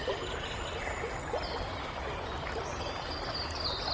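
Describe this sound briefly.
A babbling brook running steadily.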